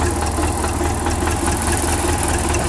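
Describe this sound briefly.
Wheeled front-loader tractor's diesel engine running steadily at low revs, with a few faint bird chirps over it.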